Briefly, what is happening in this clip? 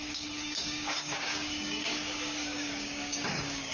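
A steady motor hum whose pitch sags briefly several times.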